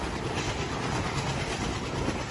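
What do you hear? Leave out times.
WDG3A ALCo diesel locomotive's 16-cylinder engine running steadily under load as the train travels, over the clickety-clack of coach wheels on the rails, heard from a coach riding behind the locomotive.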